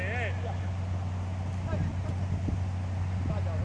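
Players shouting on a football pitch, with one raised call in the first half-second, over a steady low hum. A few faint dull knocks follow.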